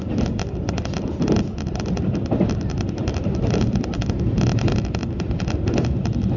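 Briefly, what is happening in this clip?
Train running at speed, heard from inside a passenger car.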